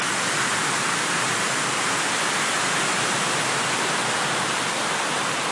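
A steady, even hiss with no distinct sounds standing out.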